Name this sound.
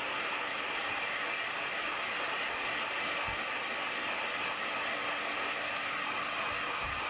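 hair dryer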